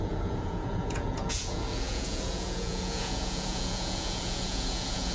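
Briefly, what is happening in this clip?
Flush cycle of the stainless steel toilet in a Long Island Rail Road M7 train car: clicks.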